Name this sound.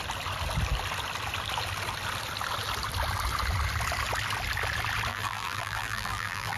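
stream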